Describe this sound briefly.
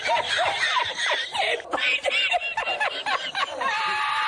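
High-pitched laughter after the punchline of a joke.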